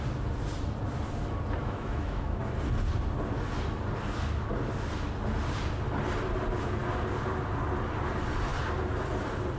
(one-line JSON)
{"title": "Vabaduse väljak, Tallinn, Estonia - Cleaning of carpets", "date": "2019-10-20 15:26:00", "description": "Workers cleaning carpets in courtyard, someone is practicing piano, tram sound from far away", "latitude": "59.43", "longitude": "24.75", "altitude": "28", "timezone": "Europe/Tallinn"}